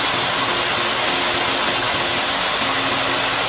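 Table saw running steadily while a wooden board is fed along the fence over the blade, cutting a shallow groove down the middle of its edge.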